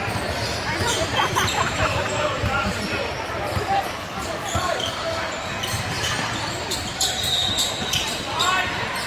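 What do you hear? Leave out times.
A basketball being dribbled on a hardwood gym floor, the bounces echoing in a large hall, amid the voices of players and spectators.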